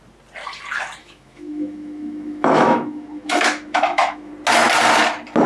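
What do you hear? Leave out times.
Hands working at a glass mixing bowl of bread flour on a kitchen scale.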